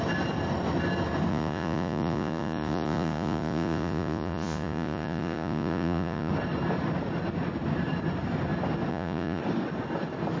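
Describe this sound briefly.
Union Pacific diesel freight locomotives running as they pass close by, their engines a low steady drone.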